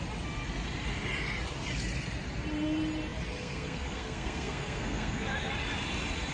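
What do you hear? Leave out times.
Heavy road-junction traffic: cars, buses, auto-rickshaws and motorbikes passing with their engines running, and a few short horn toots. People's voices can be heard in the background.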